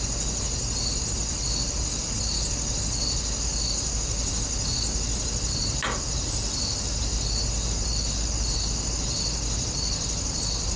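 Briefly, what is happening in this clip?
Steady chorus of insects.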